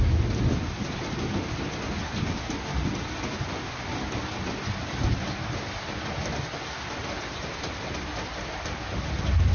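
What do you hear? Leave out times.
Heavy rain falling steadily.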